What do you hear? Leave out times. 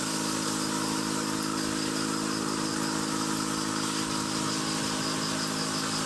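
Aquarium air pump humming steadily: a low, even electric drone, with a faint, rapid high-pitched pulsing over it.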